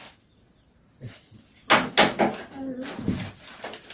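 Thin plastic bags crinkling a few times as they are handled, with a few quiet spoken words in the second half.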